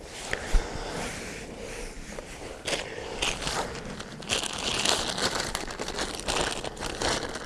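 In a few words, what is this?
bag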